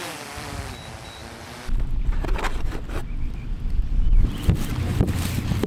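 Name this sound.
drone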